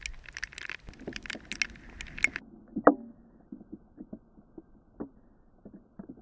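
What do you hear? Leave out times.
Dense, irregular crackling and tapping on a body-worn action camera in its housing as the wearer walks through a wet field in rain, with knocks from handling.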